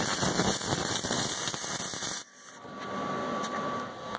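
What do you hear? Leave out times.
Arc welding on steel: a steady crackling sizzle as beads are laid joining steel plates to a steel-pipe bumper.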